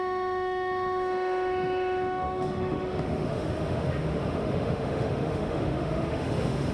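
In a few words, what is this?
train horn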